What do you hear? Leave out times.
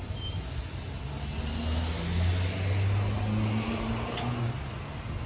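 Street traffic.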